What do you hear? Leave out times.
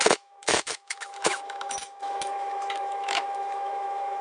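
Small metallic clicks and knocks of brake pads and a caliper being handled and fitted onto a front brake disc, over a steady mid-pitched hum.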